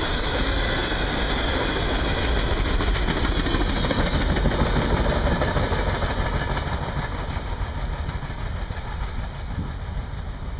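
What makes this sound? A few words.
freight train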